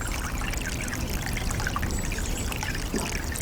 berlin wall of sound - panke river next to s-bahn, pankow. submitted by j.dickens & f.bogdanowitz.
Berlin, Germany